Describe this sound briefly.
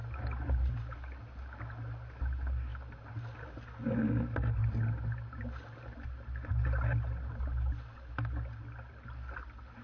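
Whitewater of a Colorado River rapid rushing and crashing around a rowboat, waves slapping the hull, over a deep rumble that swells and fades.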